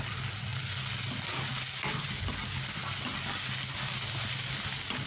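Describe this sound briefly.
Diced capsicum and onion sizzling in oil in a non-stick pan while a spatula stirs them, scraping and tapping against the pan now and then.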